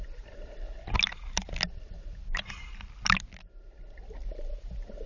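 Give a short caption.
Water heard through a submerged camera: muffled gurgling and bubbling.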